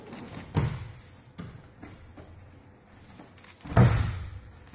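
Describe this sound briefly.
Aikido breakfalls on padded mats.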